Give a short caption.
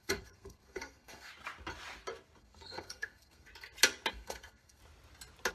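Electric angle grinder with a cutting disc slicing through the thin sheet steel of a letterbox, its whine wavering in pitch as the disc is loaded.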